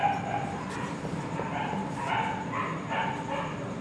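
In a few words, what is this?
animal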